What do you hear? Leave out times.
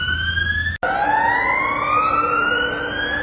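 Fire engine siren wailing.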